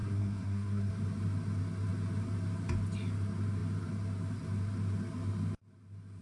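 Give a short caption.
Minced pork sizzling in a stainless steel frying pan as a spatula stirs it, over a steady low hum.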